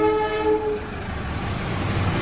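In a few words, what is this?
train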